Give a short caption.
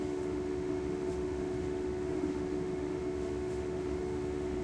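Steel cleaver chopping a large fish into steaks on a plastic cutting board.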